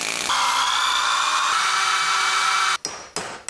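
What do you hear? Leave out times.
Pneumatic air hammer with a punch bit hammering on a rust-seized steel door hinge pin, a loud, steady buzzing chatter.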